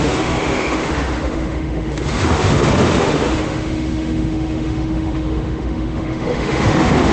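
Small sea waves breaking and washing up a sandy beach, swelling three times, with a faint steady low hum under them that stops near the end.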